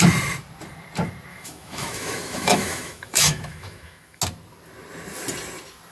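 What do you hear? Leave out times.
Cockpit toggle switches being flipped, several sharp separate clicks.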